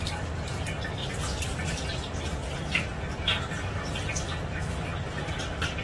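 Thin stream of tap water splashing and dripping onto hands and food being rinsed on a wooden cutting board, with a couple of louder splashes midway, over a low steady hum.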